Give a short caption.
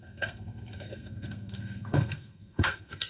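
Clicks and knocks of a metal glue tin being handled and its lid put back on.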